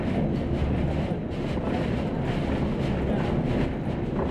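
Interior ride noise of a 2005 Neoplan AN460LF dual-mode bus under way: a steady low rumble with scattered rattles and knocks from the body and fittings.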